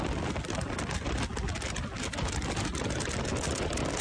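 A vehicle running over open ground, its low engine rumble buried under heavy wind noise on the microphone, with a dense crackling hiss throughout.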